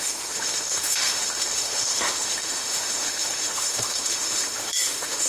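Thick adobo sauce simmering in a pan with a steady low sizzle, with a few faint knocks of utensils. About five seconds in a sharp clink, a fork striking a plate, stands out as the loudest sound.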